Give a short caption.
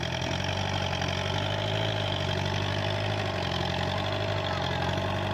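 Engine of a homemade farm tractor-truck hauling a cart loaded with cassava, running steadily with a slightly wavering pitch.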